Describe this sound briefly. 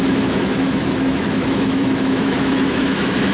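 A train running behind a MÁV M43 diesel-hydraulic locomotive: continuous wheel-on-rail rumble with a constant low engine hum.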